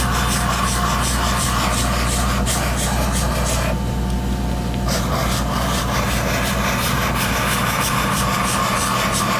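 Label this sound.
pencil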